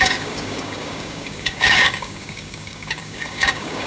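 A few sharp metallic clicks and clanks from the metal fittings of a twin-cylinder scuba set being handled, the loudest about two seconds in with a short ring.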